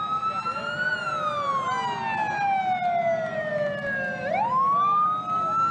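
A siren wailing: it rises for about two seconds, falls slowly, then rises again about four seconds in, over the steady noise of a crowd.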